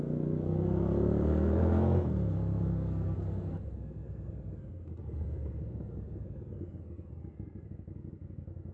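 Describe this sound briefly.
Suzuki motorcycle engine revving up under acceleration.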